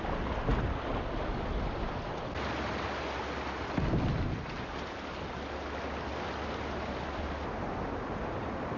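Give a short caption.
River rapids rushing and splashing around an open canoe, with wind buffeting the microphone in low thumps.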